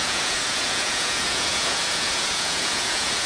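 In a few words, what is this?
hair dryer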